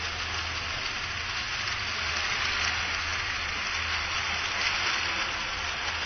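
Model train running along its track: a faint, steady whirring hiss over a low hum, swelling slightly midway as the train comes nearer.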